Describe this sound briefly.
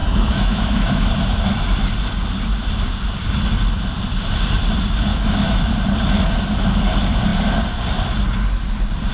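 Wind buffeting an action-camera microphone with water rushing and slapping under a kiteboard as it planes over choppy sea, a loud, steady rumble and hiss.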